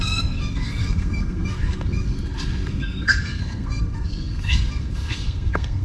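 Superb lyrebird singing loudly in a rapid, varied run of changing calls, with one sharp loud note about three seconds in.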